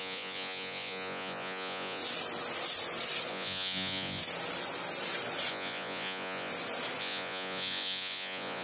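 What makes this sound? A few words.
vacuum cleaner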